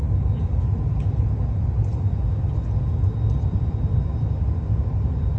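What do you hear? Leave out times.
Steady low roar of a glassblowing hot shop's gas-fired furnace and glory hole, with a few faint clicks of tools against the steel table.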